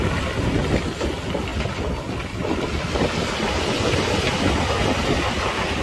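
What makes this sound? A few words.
heavy machinery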